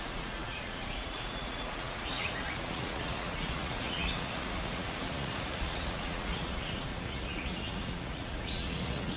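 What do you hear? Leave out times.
Steady high-pitched insect drone.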